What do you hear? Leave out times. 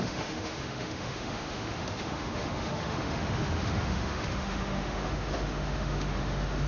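Steady rain falling.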